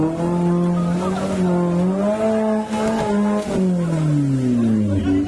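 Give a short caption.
Off-road 4x4 jeep's engine revving hard under load as the jeep claws through mud.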